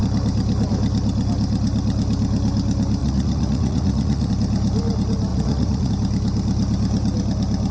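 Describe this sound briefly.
Small piston engine of a Wallis autogyro running steadily and turning its pusher propeller.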